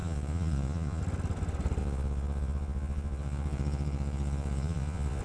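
Motorcycle engine running steadily at low revs, a low, even pulsing.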